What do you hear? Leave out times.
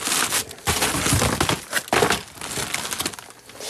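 Plastic poly bags and product packaging crinkling and rustling as hands dig through a bin of mixed merchandise, in uneven bursts with two brief pauses.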